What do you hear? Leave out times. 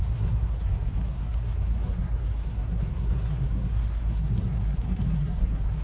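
Inside a moving car in the rain: a steady low rumble of engine and tyres on the wet road, with rain hissing on the windshield and body.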